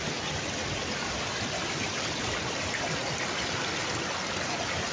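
River water running over a rocky streambed: a steady, even rush. It cuts out for an instant near the end.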